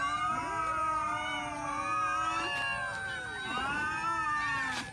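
A large group of cats meowing and yowling all at once, many overlapping calls, as they clamour for food. A brief click sounds near the end.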